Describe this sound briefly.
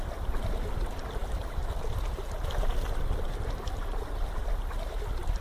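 Steady ambience of rushing, flowing water with a deep low rumble underneath, unchanging throughout.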